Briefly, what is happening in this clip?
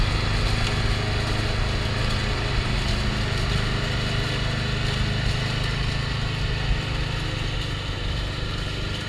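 Petrol lawn mower engine running steadily while the radio-controlled mower drives across the lawn.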